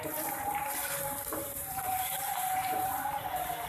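Aloo paratha sizzling in ghee in a frying pan: a steady frying crackle with a few small pops, and a faint steady tone underneath.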